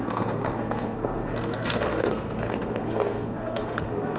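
Takis rolled tortilla chips crunching as they are bitten and chewed, a run of small irregular crackles and clicks.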